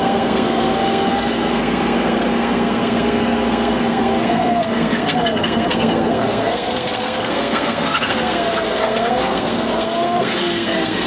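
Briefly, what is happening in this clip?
Kubota U35-4 mini excavator's diesel engine running steadily while the Express Steel hydraulic brush cutter spins through tall grass and cattails. A hydraulic whine dips and rises in pitch again and again as the cutter works.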